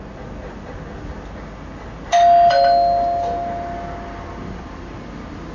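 Two-note "ding-dong" doorbell chime: a higher note, then a lower one, both ringing out and fading away. It sounds about two seconds in.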